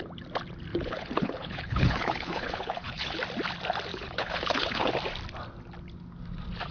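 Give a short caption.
A hooked pompano thrashing and splashing at the water's surface close by.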